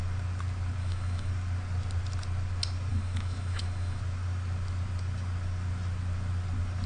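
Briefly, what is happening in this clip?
A steady low hum.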